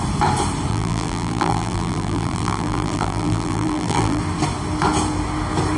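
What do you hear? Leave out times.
Slotted wooden spatula stirring chopped onions frying in oil in a non-stick kadhai, giving irregular scrapes and taps against the pan over a faint sizzle.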